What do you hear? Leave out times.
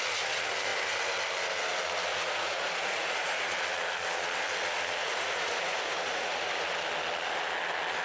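Several 300-class Kawasaki racing motorcycles running hard at high revs as the pack passes. Their engine notes overlap into one loud, steady drone with shifting tones.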